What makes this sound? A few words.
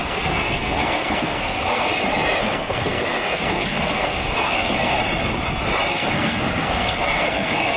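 freight train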